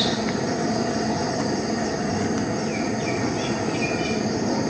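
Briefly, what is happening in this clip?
Forest ambience: a steady insect drone over an even hiss.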